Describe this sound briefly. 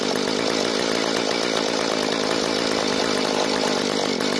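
Mantis mini tiller's small gas engine running steadily with its tines spinning, kept going only on heavy choke because it is running lean and starved of fuel.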